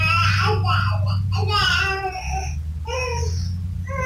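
A young child fussing, crying in about four short, whiny bursts.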